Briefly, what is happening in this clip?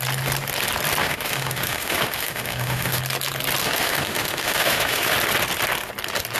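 Clear plastic packaging bags crinkling and rustling in irregular bursts as they are handled.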